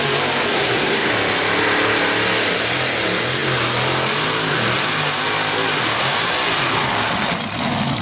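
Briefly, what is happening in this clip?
Modified pulling tractor's engine at full throttle under load during a pull, its pitch wavering up and down.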